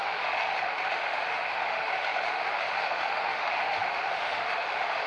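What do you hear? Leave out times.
Sound decoder in a Bachmann Class 37 model locomotive playing the recorded English Electric diesel engine of a Class 37 under power, the 'thrash', running steadily through the model's own speaker as it moves along the track.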